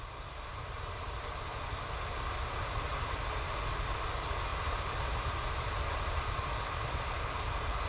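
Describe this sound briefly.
Natural-gas flare stack on a Marcellus well pad burning off gas: a loud, steady rushing noise over a deep rumble.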